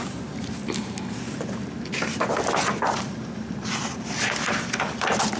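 Hardcover picture book being opened and its pages turned: two short bouts of paper rustling and light crackles, about two seconds in and again around four and a half seconds, over a faint low hum.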